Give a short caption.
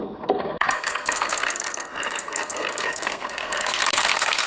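Marbles rolling and clattering through a wooden marble run, with dense, fast clicks as they knock against each other and the wooden track and drop into a plastic tray.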